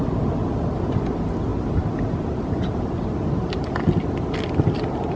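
Low, steady rumble of a distant Boeing 747-400's four jet engines as it rolls along the runway, mixed with wind on the microphone. A few faint clicks come in the second half.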